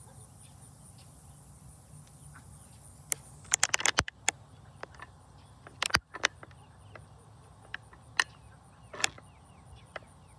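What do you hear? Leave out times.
Outdoor ambience.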